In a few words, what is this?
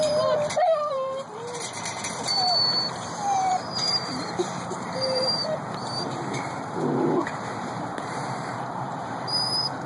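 puppy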